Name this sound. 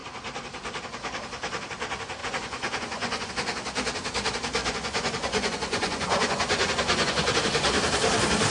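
steam locomotive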